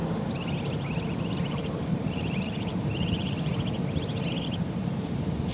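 Muscovy ducklings peeping in about six short clusters of rapid high chirps, over a steady low rumble.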